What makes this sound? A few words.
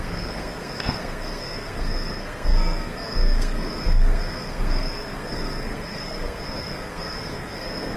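chirp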